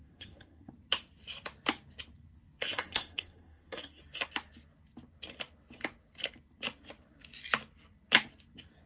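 Hard plastic clicking and knocking of a hair dryer's concentrator nozzle being worked on and off the barrel by hand, in irregular short knocks. This is the counterfeit Dyson Supersonic, whose nozzle comes right off without the clack of a gripping fit.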